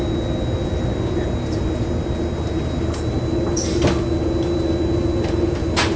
ICE Ffm - Cologne - Bistro
working conditions: ICE3 board bistro, people ordering. background soundscape of engine and various changing high freqiencies.
(zoom h2, builtin mics, 120°)